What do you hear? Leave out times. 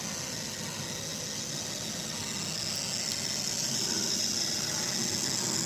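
Märklin 36240 class 24 model steam locomotive with its freight wagons running on the layout track.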